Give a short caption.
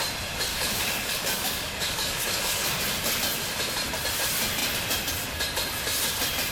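Loaded container flatcars of a freight train rolling past close by: a loud, steady rumble of steel wheels on rail, with repeated clickety-clack as the wheelsets cross the rail joints.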